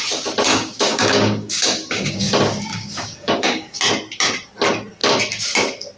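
Steel spatula scraping and knocking against a stainless-steel kadai in quick, irregular strokes, about two or three a second, as crumbled khoa is stirred in a little hot water to melt it.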